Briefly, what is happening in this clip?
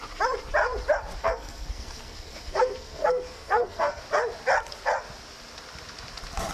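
A dog barking in volleys of several quick barks, with short pauses between the volleys.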